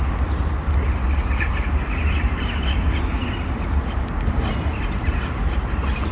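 Outdoor ambience: a steady low rumble with a few faint, short, bird-like animal calls over it.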